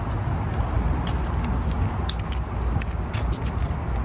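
Steady low outdoor rumble of car-park and traffic noise, with a few faint clicks.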